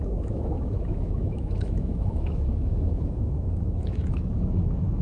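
Steady low rumble of water, an underwater ocean ambience from a film soundtrack, with faint gurgling on top.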